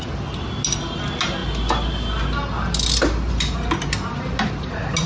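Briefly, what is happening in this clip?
Scattered metal clicks and taps, about ten spread irregularly, as hands handle engine parts and bolts in a car's engine bay.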